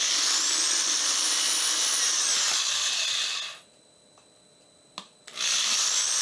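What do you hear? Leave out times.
Handheld power drill boring small screw holes through a plastic sheet into a wooden frame, in two runs.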